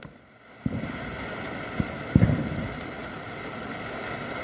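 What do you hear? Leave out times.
TNT Fireworks Crypto ground fountain burning with a steady hiss.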